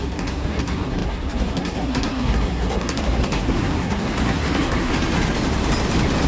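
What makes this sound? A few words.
train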